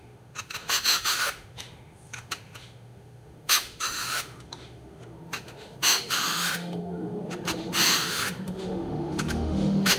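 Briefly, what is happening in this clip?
A sharp, new Y-shaped vegetable peeler rasping across fresh coconut meat in a series of separate strokes, each pull shaving off a thin ribbon of coconut.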